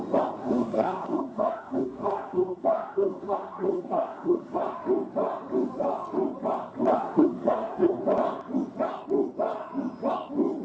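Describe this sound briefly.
A large group of marines chanting a haka-style war cry in unison.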